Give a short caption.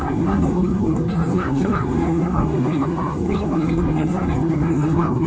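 Steady loud drone of a jet airliner's engines and airflow heard inside the cabin in flight, with indistinct voices of people talking under it.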